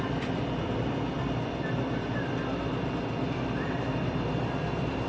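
Steady low rumble and hum with a faint constant high-pitched whine: continuous machine or room background noise.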